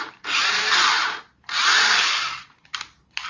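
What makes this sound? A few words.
RC car motor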